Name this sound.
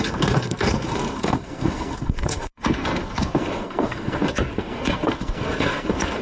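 hammer on anvil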